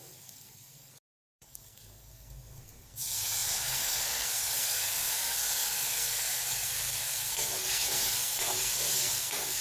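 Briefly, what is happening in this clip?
Onion-tomato masala with ground spices frying in oil in a metal kadai, sizzling steadily as a metal spatula stirs and scrapes it, with sharp clicks of the spatula against the pan.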